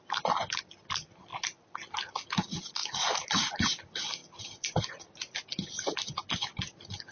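Close-miked chewing of chicken curry and flatbread, with many short wet mouth clicks and smacks. There is a longer rustling stretch about three seconds in, as a hand works over the plate.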